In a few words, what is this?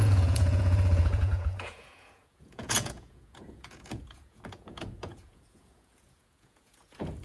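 ATV engine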